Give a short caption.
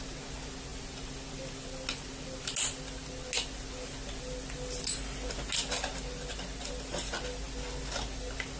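Scattered small clicks and taps of thin wire and a clear plastic jar being handled.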